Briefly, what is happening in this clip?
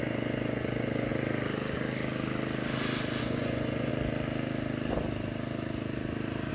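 Petrol walk-behind rotary lawn mower engine running steadily while cutting grass.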